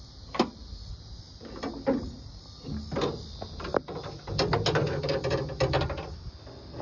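Hood of a 2004 Jeep Wrangler being unlatched and raised: separate sharp clicks and knocks from the latches and hood, then a rattling clatter of metal clicks and thuds around the middle as the hood goes up.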